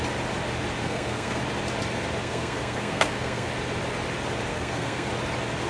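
Steady hum with a hiss of moving air from a running fan-type appliance, with one sharp click about halfway through.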